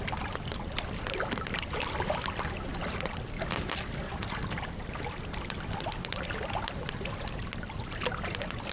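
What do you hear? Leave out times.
Wood fire burning: logs crackling with frequent irregular sharp pops, a few much louder than the rest, over a steady soft hiss of the flames.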